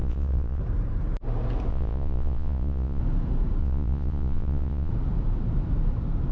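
Steady road and engine noise inside a car's cabin cruising at highway speed, mostly a low tyre rumble. A brief dropout about a second in.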